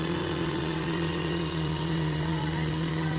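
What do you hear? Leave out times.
A 110cc quad's engine running.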